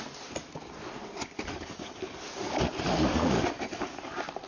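Handling noise of the tripod's cardboard box being opened out and the tripod in its bag being pulled from it: rubbing, scraping and small knocks, busiest about three seconds in.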